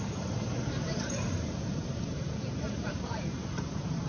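Outdoor background: a steady low rumble with faint distant voices, and two short high chirps in the first two seconds.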